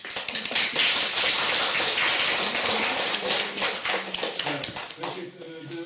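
Audience applauding: a dense run of many hand claps that starts just after the beginning and dies away near the end, with a few voices underneath.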